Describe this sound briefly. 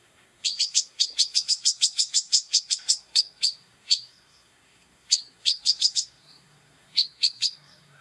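Female brown-throated sunbird (kolibri kelapa) calling.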